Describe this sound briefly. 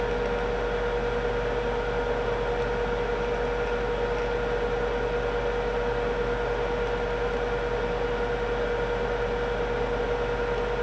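Steady electrical hum with a thin whine from the soldering bench equipment.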